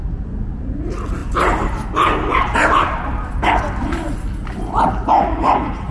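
A small dog barking, about ten short barks in quick runs, starting about one and a half seconds in.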